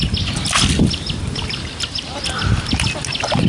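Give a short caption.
Muddy water scooped up with a steel bowl and tipped out, splashing onto the mud.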